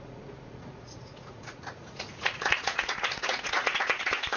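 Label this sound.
applause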